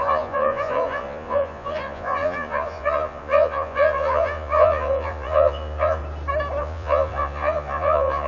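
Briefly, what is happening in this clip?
A pack of beagles baying in chorus on a rabbit's track, several hounds calling over one another without a break: the sound of the dogs running the rabbit.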